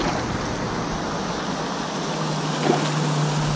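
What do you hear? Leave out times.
Steady rushing noise of wind and creek water, with a few small splashes and clicks as a hooked bass thrashes at the surface.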